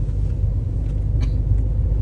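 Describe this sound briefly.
A car's engine and tyre noise heard from inside the cabin while driving: a steady low rumble.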